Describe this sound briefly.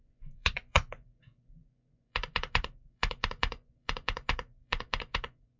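Stock Yunzii B75 75% mechanical keyboard with Leobog Graywood V3 linear switches and double-shot Cherry-profile keycaps being typed on quickly: a dense, steady stream of keystrokes with a few brief pauses.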